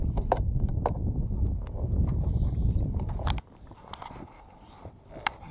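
Wind rumbling on the microphone over lapping water at a small inflatable fishing boat, with a few sharp clicks and knocks; the rumble stops abruptly about three and a half seconds in.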